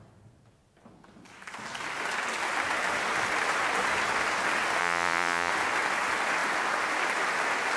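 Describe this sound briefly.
Concert audience applauding.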